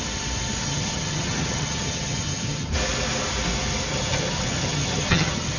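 Steady hissing noise with a single thump about five seconds in.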